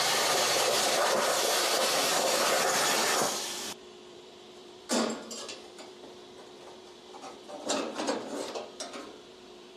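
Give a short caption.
Plasma cutter arc cutting 14-gauge steel sheet on a CNC plasma table.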